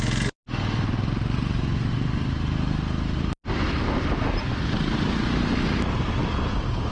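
Motorcycle engine running as the bike pulls away and gathers speed, with heavy wind noise on the rider's camera microphone. The sound cuts out to silence twice for a moment.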